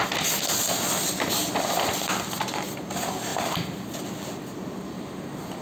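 Sheets of paper rustling and crackling as they are handled and turned over to a fresh page, with several sharp crinkles; the rustling dies away about three and a half seconds in.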